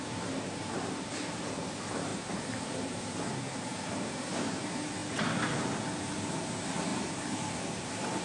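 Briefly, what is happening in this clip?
Industrial carpet washing machine running: a steady mechanical hum and hiss with a few louder knocks.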